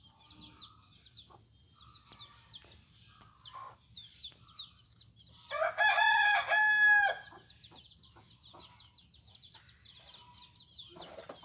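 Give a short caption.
Chicks peeping constantly in quick, high, falling cheeps.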